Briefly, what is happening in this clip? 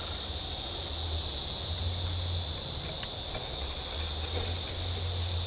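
Steady chorus of crickets and other insects, a continuous high trilling buzz.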